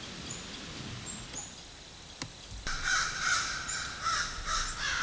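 Crows cawing in a rapid, harsh series that starts suddenly about two and a half seconds in. Before that, quiet woods with a few faint high bird whistles and a single click.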